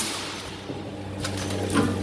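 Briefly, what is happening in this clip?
Microwave-popcorn packing machine running with a steady motor hum.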